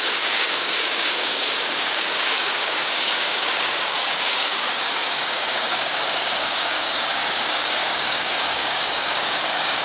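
Small woodland waterfall and creek: a steady rush of falling water.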